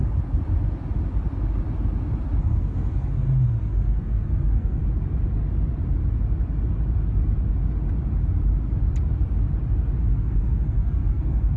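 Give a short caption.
Steady low rumble of road and engine noise from a car driving along a highway, heard inside the cabin.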